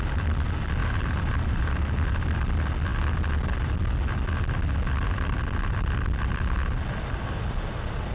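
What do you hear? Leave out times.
Cessna 140 light plane in flight: its air-cooled flat-four engine and propeller droning steadily, with wind rushing over a camera mounted outside under the wing.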